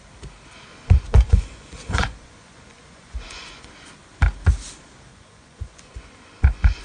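Clear acrylic stamp block with a wood-grain rubber stamp knocking down onto cardstock and an ink pad on a desk: a series of short knocks, several in quick pairs.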